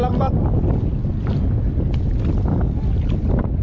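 Wind buffeting the microphone: a loud, steady low rumble. A voice is heard briefly at the very start.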